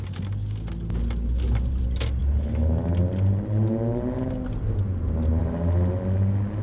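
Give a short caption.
Volkswagen Corrado VR6 engine and decat exhaust accelerating hard.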